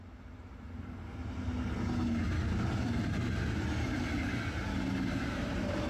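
Double-deck regional push-pull train pushed by a DB class 112 electric locomotive passing close at speed. The rolling noise of wheels on rail swells over the first two seconds and stays loud, with a humming tone as the locomotive goes by near the end.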